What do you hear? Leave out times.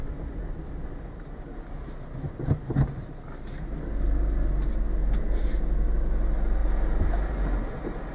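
Car cabin noise while driving, picked up by a dash cam's built-in microphone.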